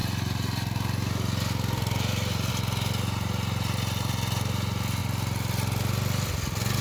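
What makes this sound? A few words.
boat engine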